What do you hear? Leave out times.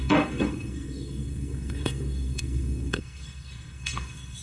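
Dishes and utensils being handled.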